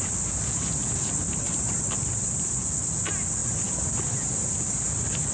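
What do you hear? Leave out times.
Steady, high-pitched insect chorus with a fast, even pulse, with a few faint clicks over it.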